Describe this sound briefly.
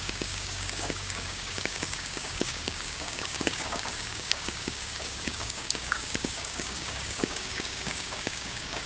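Steady rain falling, with many distinct drops ticking on the surface.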